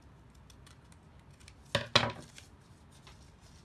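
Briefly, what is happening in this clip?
Paper being folded and handled, with a few isolated sharp clicks and snips from a pair of scissors.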